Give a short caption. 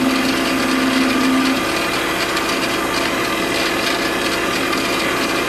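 Small metal lathe running with steady motor and gear noise while a turning tool trims a thumb screw held in a collet to length.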